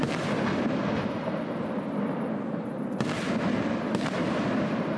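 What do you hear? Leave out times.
Aerial firework shells bursting in a professional display.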